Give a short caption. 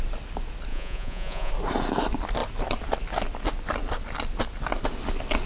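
A person chewing okonomiyaki close to a clip-on microphone, with many small wet mouth clicks.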